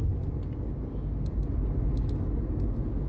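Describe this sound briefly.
Steady low rumble of a car's engine and tyres heard from inside the cabin while driving at road speed.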